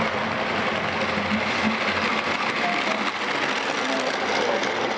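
Model train running along the track close by: a loud, steady whirring rumble of its electric motor and wheels.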